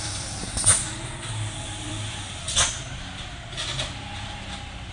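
Mitsubishi Fuso truck engine running low and steady as the heavily loaded truck creeps down a steep grade, with four short, sharp hisses spaced one to two seconds apart.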